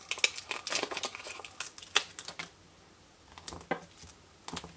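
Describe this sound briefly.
Paper and cardstock handled by hand on a craft mat.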